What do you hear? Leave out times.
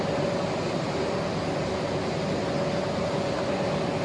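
Steady machine hum and hiss with a constant mid-pitched whine, unchanging in level.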